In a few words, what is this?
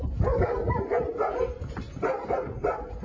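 barking animal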